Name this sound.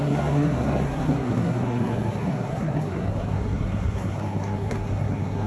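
generator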